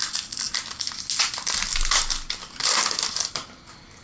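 A hockey card pack's wrapper crinkling and tearing as it is opened by hand, in irregular crackles with louder bursts about two and three seconds in.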